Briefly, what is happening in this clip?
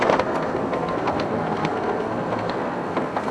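Safari game-drive vehicle running on a bush dirt track: steady engine and road noise with scattered small rattles and knocks.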